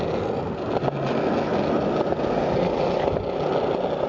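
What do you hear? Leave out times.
Skateboard wheels rolling over smooth concrete, a steady rumble with a few sharp clacks from the board.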